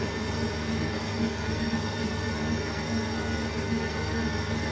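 Electric stand mixer running steadily at one speed, its whisk beating crepe batter in the bowl.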